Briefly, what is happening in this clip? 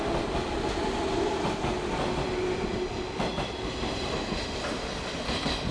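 A JR 113 series electric train pulling out of a station platform. Its motor whine rises steadily in pitch as it gathers speed, and its wheels make repeated clacks over the rail joints as the cars pass close by.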